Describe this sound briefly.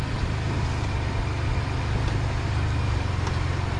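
Pickup truck running.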